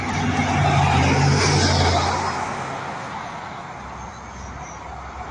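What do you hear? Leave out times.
A car passing along the street.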